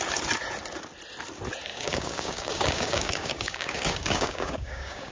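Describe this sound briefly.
Footsteps crunching in snow and bare twigs scraping against clothing as a person pushes through brush, in an irregular run of rustles and small snaps.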